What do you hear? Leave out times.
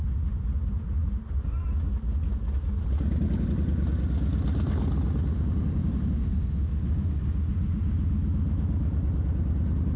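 Yamaha XV1600 Road Star's big air-cooled V-twin running under way, heard from the rider's seat.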